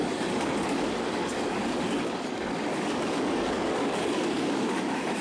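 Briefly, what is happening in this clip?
Freight train of tank cars rolling past close by: a steady rumble of steel wheels running on the rails, with no horn.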